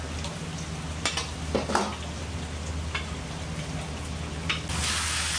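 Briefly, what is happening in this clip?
Food sizzling in a wok as it is stir-fried, with a metal ladle scraping and knocking against the wok, over a steady low hum.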